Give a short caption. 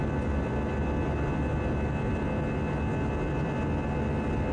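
Airbus A319 jet engine noise heard from inside the cabin by a window over the wing in flight: a steady drone with a deep rumble and several steady whining tones.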